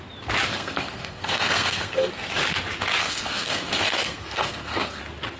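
Footsteps crunching and crackling through dry leaf litter and brush, an uneven run of steps with several louder crunches.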